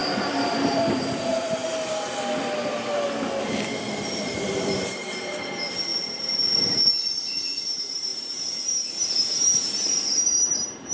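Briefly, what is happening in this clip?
JR 205 series 5000 sub-series electric commuter train running past on a curve and slowing to stop. Its wheels squeal high and steadily on the curve, while its VVVF inverter traction motors whine in several tones that fall in pitch as it brakes.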